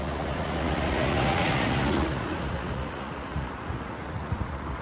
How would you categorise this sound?
Soundscapes > Urban